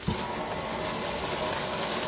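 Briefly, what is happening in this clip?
Clear plastic food-prep gloves and a disposable aluminium foil pan crinkling and rustling as hands toss and squeeze shredded rice paper salad, a dense run of small crackles.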